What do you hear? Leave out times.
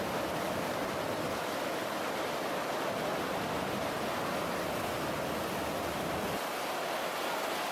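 Steady, loud rushing of water on a sheet-wave surf simulator, a thin fast sheet pumped up a padded slope, with spray splashing off it.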